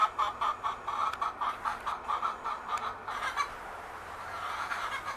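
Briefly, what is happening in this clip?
A chicken clucking.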